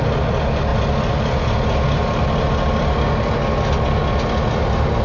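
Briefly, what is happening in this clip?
Diesel-electric locomotive T342, a Victorian Railways T class with an EMD two-stroke diesel engine, running light at low speed. The engine runs steadily and grows a little louder as the locomotive draws close.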